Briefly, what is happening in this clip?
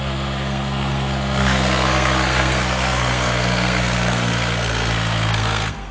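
Tractor's diesel engine running hard.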